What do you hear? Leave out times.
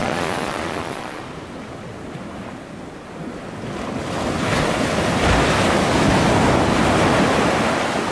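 Ocean surf.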